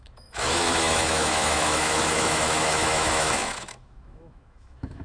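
Cordless screwdriver with a 10 mm magnetic socket spinning out a dash bolt. It runs steadily for about three seconds, starting just under half a second in.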